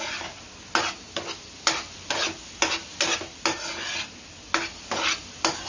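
Slotted spatula scraping and stirring thick, crumbly palkova (milk fudge) around a non-stick frying pan, about two strokes a second, over a faint sizzle of the mixture cooking down.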